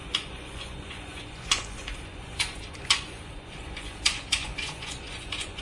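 Scattered light clicks and metal clinks, about a dozen at irregular intervals, as bolts are handled and fitted by hand into the metal frame of an elliptical trainer during assembly.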